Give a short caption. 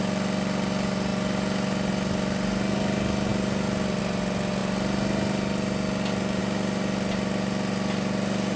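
Power Trac PT2425's 25-horsepower gasoline engine running steadily while powering the backhoe, its pitch wavering slightly now and then.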